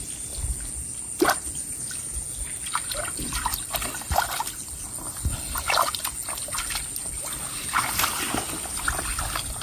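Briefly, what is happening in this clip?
Shallow muddy water sloshing and splashing as a collapsible net fish trap is pushed down and settled into a puddle by hand.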